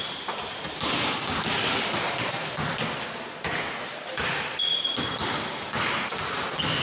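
Basketballs bouncing on a hardwood court at irregular intervals, each thud echoing in a large sports hall. Sneakers give several short, high squeaks on the floor.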